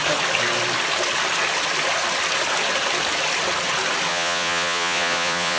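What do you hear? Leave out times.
Water pouring from a perforated inlet pipe into a homemade fleece filter and running through the fleece, a steady rushing trickle.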